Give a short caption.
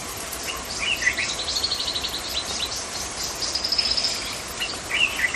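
Small birds chirping and giving short, rapid high trills over a steady low background hum.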